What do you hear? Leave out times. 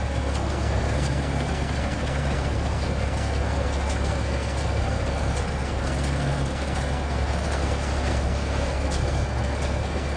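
Zetor 12145 tractor's six-cylinder diesel engine running steadily, heard from inside the cab while it pulls a straw baler, with faint rattling over the deep engine hum.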